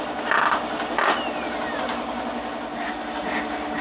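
A hand saw cutting a block of wood, its strokes coming evenly about two a second near the end. Before that, a few short, loud bursts of noise.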